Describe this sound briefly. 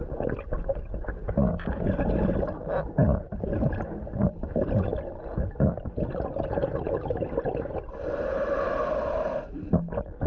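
Scuba regulator breathing underwater.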